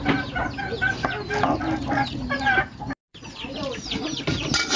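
Hens clucking repeatedly, with occasional knife knocks on a wooden chopping board. About three seconds in, the sound cuts off abruptly; then a metal spatula scrapes and stirs dried chillies in a dry metal wok, loudest near the end.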